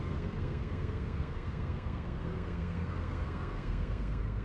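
Steady vehicle noise: an even low rumble with a hiss over it and no separate events.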